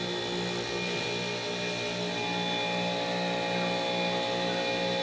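Supermarket refrigeration compressor rack running: a loud, steady machine hum with a regular pulsing throb.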